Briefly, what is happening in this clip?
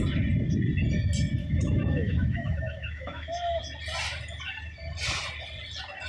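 Building-site ambience.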